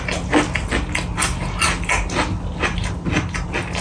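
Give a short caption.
Close-miked chewing of a mouthful of rice and chicken curry, with many short, irregular wet clicks and smacks.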